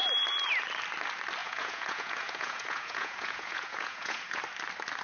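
Audience applause with scattered cheers for a show choir, opening under the last held high note of the singing, which slides down and stops just under half a second in.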